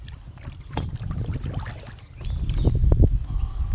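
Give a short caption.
Kayak being paddled on calm water.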